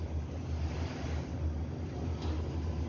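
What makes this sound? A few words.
bakery oven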